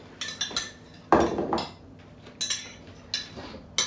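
Metal spoon clinking and scraping against a ceramic bowl as chopped tomato is spooned out, several short sharp clinks with a longer, heavier sound about one and a half seconds in.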